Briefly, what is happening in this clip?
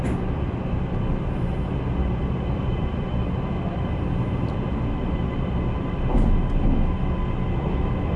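Keisei Skyliner train car, heard from inside.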